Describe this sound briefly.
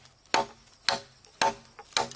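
Machete chopping and trimming green bamboo poles.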